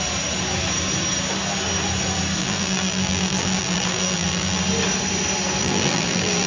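Quadcopter's motors and propellers running steadily in flight, a high thin whine over a lower hum.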